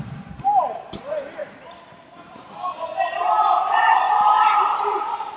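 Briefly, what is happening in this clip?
Dodgeballs thrown and bouncing off a hardwood gym floor and walls, with players' voices calling out in a large echoing gym.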